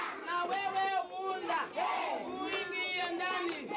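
A group of young children chanting and shouting together in chorus, their high voices holding and sliding notes, with sharp claps through it.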